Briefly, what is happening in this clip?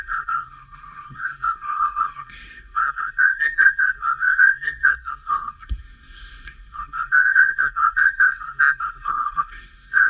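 A person whistling a tune: a string of quick notes with small slides, in phrases separated by short gaps.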